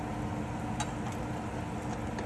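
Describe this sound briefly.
Spam slices frying in a little oil in a nonstick pan: a steady sizzle with a few sharp clicks scattered through it, over a low steady hum.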